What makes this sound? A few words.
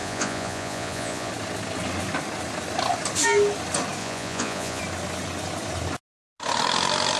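dump truck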